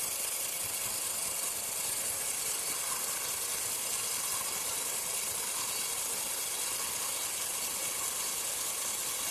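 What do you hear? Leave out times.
Circular saw machine running steadily: an even, unbroken high-pitched hiss and whine with no pauses.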